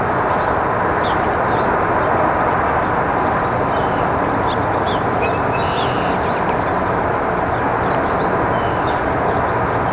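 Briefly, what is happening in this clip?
Steady background hum, like distant city traffic, with faint short bird chirps scattered through it.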